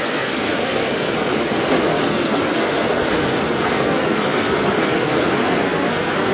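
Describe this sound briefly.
Ocean surf washing onto a beach: a steady, continuous rush of breaking waves.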